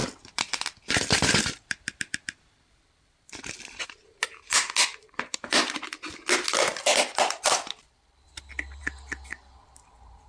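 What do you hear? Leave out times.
Crinkling and tearing of the wrapper as a surprise egg is unwrapped by hand, in irregular bursts of crackle.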